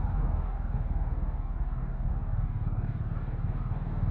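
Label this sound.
motorcycle engine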